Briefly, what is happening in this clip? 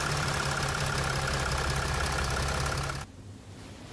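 Sprinter van's diesel engine starting.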